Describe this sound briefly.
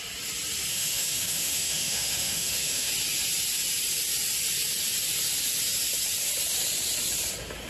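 Miniature ride-on steam locomotive letting off steam in a loud hiss as it approaches.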